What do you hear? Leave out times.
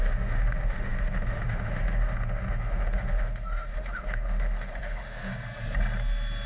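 Speedcar engine heard from the onboard camera, running steadily with a dense mechanical sound.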